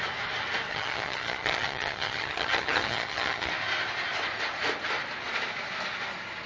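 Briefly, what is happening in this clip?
Construction material hoist running on its lattice mast.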